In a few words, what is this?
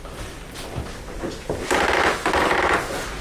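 handling noise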